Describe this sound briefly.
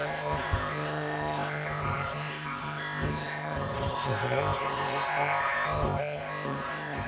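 Single-engine aerobatic propeller plane at full power, its engine and propeller giving a steady drone with a clear pitch.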